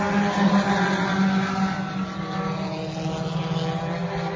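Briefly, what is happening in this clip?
Engines of a field of dirt-track race cars, among them a Ford Focus, revving up and down as they circle the oval.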